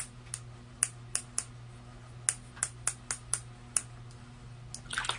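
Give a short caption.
Watercolor brush tapped repeatedly to flick paint splatters onto paper: a string of sharp clicks at irregular spacing.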